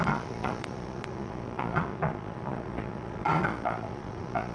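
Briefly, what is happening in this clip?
Bacon frying in a pan over medium heat: a steady sizzle with scattered sharp pops of spattering fat. A few knocks of kitchenware being handled on the counter.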